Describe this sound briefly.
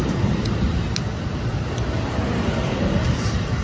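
NJ Transit Multilevel coaches rolling past as the train pulls out, a steady low rumble of wheels on the rails.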